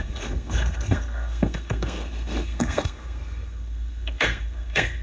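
Handling noise from a phone being carried, with scattered soft knocks and two sharp clicks about half a second apart near the end.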